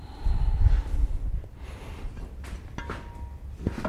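Low thumps of a heavy electric motor being carried and lifted, then a few sharp metal knocks and a brief ringing clink as its steel adapter plate is set against the tractor's frame for a test fit.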